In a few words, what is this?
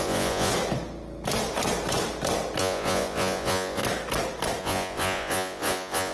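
nail gun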